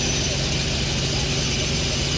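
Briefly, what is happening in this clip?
Helicopter engine and rotor noise heard from inside the cabin in flight: a loud, steady drone with no change in pitch or level.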